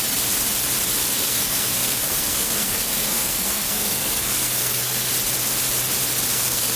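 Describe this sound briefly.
Flash Fire jet truck's twin jet engines running steadily: a loud, even rushing noise with a low hum beneath it, holding the same level throughout.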